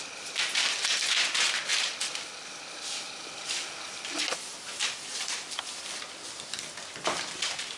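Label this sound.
puppies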